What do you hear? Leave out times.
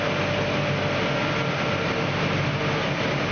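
Automatic battery washing and drying machine running: a loud, steady drone of its electric blower fans and drive motors, with a low hum.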